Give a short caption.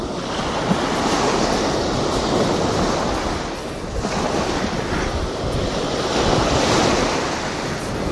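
Sea waves washing onto the shore.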